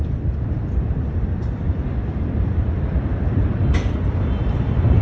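Low, steady rumble with wind buffeting the phone's microphone after a huge explosion, and one short sharp crack about three and a half seconds in.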